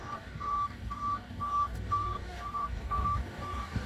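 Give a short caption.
Moffett M5 truck-mounted forklift running as it manoeuvres with a load.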